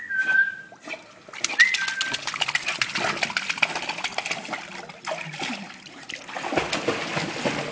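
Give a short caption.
A pit bull dog paddling through a swimming pool, its legs churning the water in rapid, steady splashing that swells into heavier splashing a few times.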